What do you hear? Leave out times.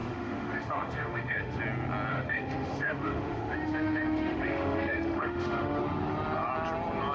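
Several V8-engined racing cars lapping a circuit, passing one after another.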